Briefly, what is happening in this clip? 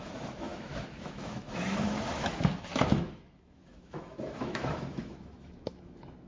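Artificial Christmas tree branches rustling and scraping against a cardboard box as they are pulled out. It comes in two spells with a few knocks.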